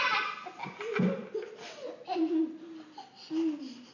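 Children laughing in repeated bursts, loudest at the start.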